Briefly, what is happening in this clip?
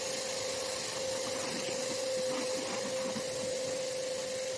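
Canister vacuum cleaner running at a steady hum with a hiss of suction.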